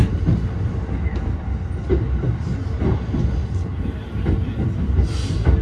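Interior running noise of an electric commuter train: a steady low rumble of wheels on rails with small irregular knocks, plus brief hissing near the start and near the end. The train is running at reduced speed under a strong-wind restriction.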